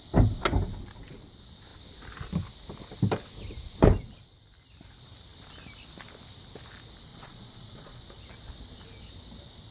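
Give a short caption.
A pickup's hood being released and opened.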